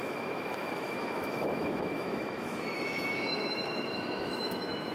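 Metro train running through the station: a steady rumble with thin, high wheel squeal tones that shift pitch about three seconds in.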